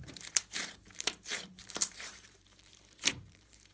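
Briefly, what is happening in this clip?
A large mass of thick, bubbly slime being kneaded, squeezed and pulled apart by hand, giving many short, sharp sticky pops and clicks at irregular intervals.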